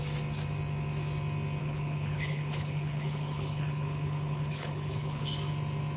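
A steady low hum, with a few light knocks of a kitchen knife on a plastic chopping board as fish fillet is sliced into strips.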